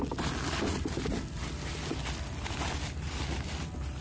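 Plastic bubble wrap crinkling and rustling as it is handled and pulled off a cast iron bacon press, with a few sharper clicks and knocks in the first second and a half.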